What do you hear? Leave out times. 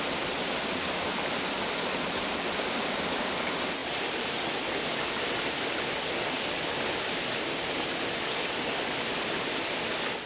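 Small waterfall splashing steadily over rocks into a stream pool, a continuous rushing of water.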